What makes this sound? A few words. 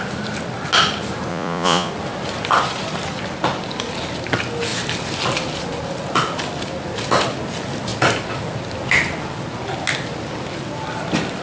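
clicks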